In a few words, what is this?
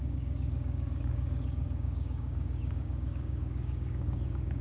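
truck engine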